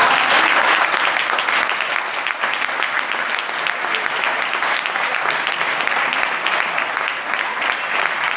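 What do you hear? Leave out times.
A large audience applauding, a dense clatter of many hands clapping at once.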